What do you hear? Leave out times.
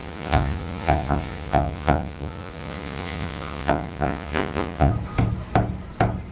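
Cleaver chopping chicken on a wooden chopping block: about a dozen sharp chops in two uneven runs.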